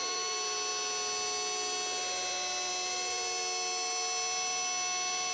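Steady machine-like drone: several held high tones over a hiss, with lower tones that waver slowly in pitch.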